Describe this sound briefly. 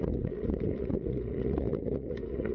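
Wind buffeting and road rumble on the microphone of an action camera riding on a road bike: a loud, steady, fluttering rumble, with a few faint knocks from the road.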